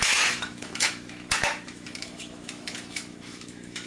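Kick scooter clattering through a tailwhip: a loud rush of rattling and knocks as the deck spins and lands, then two sharp knocks on the floor about one and one and a half seconds in.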